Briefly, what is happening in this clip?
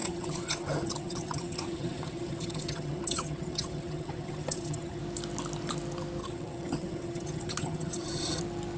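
Close-miked chewing of luchi with dal and potato curry, eaten by hand: irregular soft mouth clicks, smacks and crunchy bites.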